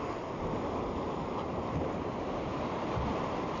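Sea waves washing over shoreline rocks in a steady rush, with wind on the microphone.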